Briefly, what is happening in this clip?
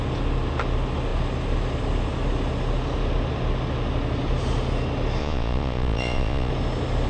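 Steady drone of a heavy truck's diesel engine running, with a few faint ticks.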